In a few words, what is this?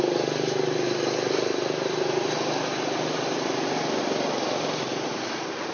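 vehicle engine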